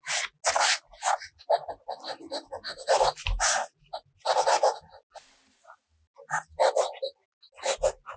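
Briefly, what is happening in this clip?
Fountain pen nib scratching faintly on steno-pad paper while cursive is written: a string of short, irregular pen strokes.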